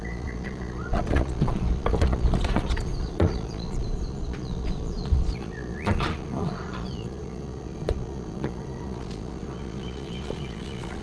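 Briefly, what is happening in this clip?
Food being dropped by hand into a clear plastic food-processor bowl.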